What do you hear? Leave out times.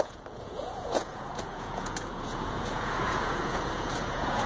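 A fire engine's engine running, with the broad scraping rustle of fire hose being pulled off the truck and dragged over asphalt and concrete.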